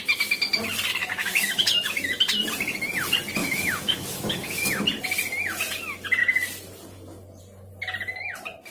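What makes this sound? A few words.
babbler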